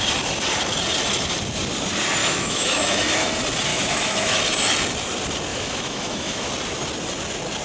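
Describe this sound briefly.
Morbark HT1684 Predator tracked slow-speed shredder running and shredding waste wood as an excavator feeds it: a loud, steady mass of diesel machinery noise with a thin high whine that wavers and comes and goes.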